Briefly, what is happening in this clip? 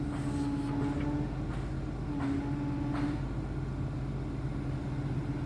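Volvo EC210BLC excavator running steadily, with a constant drone from its hydraulic pump that the crew put down to low hydraulic oil.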